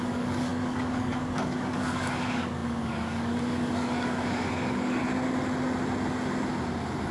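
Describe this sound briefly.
Hydraulic excavator's diesel engine running steadily, a constant hum whose pitch wavers slightly.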